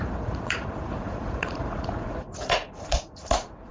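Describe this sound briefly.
Plastic spoon stirring thick clear slime coloured with green eyeshadow and lipstick in a cup, with small wet clicks and crackles.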